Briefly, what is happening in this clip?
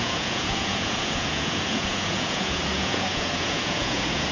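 Steady rush of falling water from Khandadhar waterfall, an even unbroken roar.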